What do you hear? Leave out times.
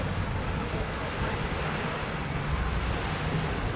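Small waves washing onto a sandy shore in a steady hiss that swells now and then, with wind rumbling on the microphone.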